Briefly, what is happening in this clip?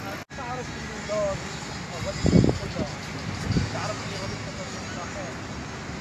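Outdoor street ambience.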